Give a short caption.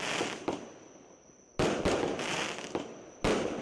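A 49-shot consumer firework cake firing shot after shot.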